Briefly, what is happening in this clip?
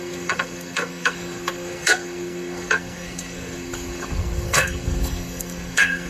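Irregular metallic clicks and clinks of hand tools and bolts as a steel work table is fastened onto an electric log splitter, with a steady low hum underneath.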